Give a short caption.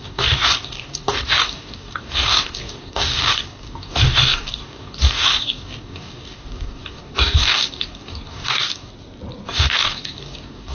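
A gloved hand tossing sauce-coated shredded vegetables and sea snails in a glass bowl.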